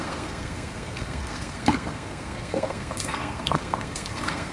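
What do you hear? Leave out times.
Close-up wet mouth sounds of eating fufu with ogbono soup by hand: scattered lip smacks and chewing clicks.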